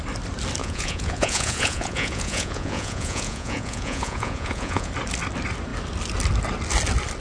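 Golden retrievers panting close by, with scattered small clicks and knocks.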